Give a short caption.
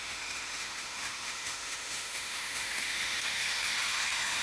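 Battery-powered Plarail Advance E235-series toy train running on plastic track: a steady whir of its small motor and gears with fast clicking of the wheels over the track.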